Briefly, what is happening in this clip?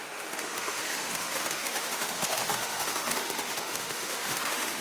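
Model electric train running on three-rail track, heard from a phone riding on it.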